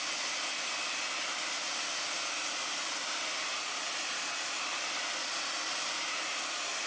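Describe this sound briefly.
Handheld hair dryer blowing steadily at a constant level, drying wet acrylic ink on a paper page.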